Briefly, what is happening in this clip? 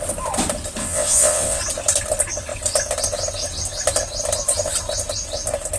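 Covered pot simmering on a lit LPG stove burner: continuous crackling and bubbling over a steady hum.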